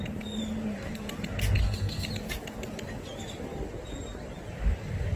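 Small birds chirping, a scatter of short, high ticks and chirps, with two low thumps about one and a half seconds in and near the end.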